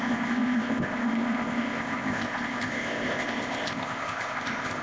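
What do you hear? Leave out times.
HO scale model diesel switcher running slowly along the track: a steady low motor hum with a few light clicks from the wheels on the rails.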